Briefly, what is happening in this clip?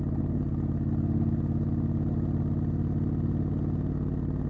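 Triumph Scrambler 1200 XC's 1200 cc parallel-twin engine under way.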